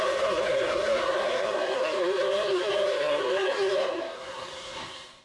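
Pere Marquette 1225's steam whistle, blown by pulling the whistle cord in the cab: one long, steady chord of several tones that sags in pitch as it closes about four seconds in. The locomotive's rumble and hiss carry on under it, then cut off suddenly near the end.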